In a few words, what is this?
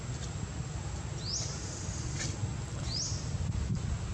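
animal call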